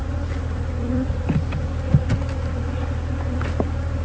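Honey bees buzzing in a steady hum around an opened hive, with a few light knocks.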